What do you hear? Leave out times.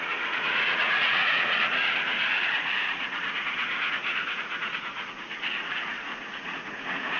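A train rushing past over a level crossing.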